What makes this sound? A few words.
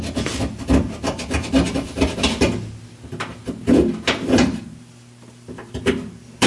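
scraping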